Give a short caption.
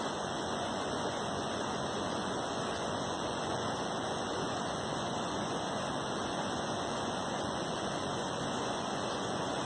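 Water released through a dam's opened shutters rushing down a rocky spillway cascade: a steady, even rush of white water.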